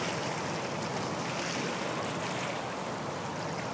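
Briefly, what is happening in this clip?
Small waves lapping and washing against shore rocks.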